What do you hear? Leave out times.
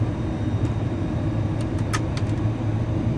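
A vehicle's engine running with a steady low rumble that grows gradually louder.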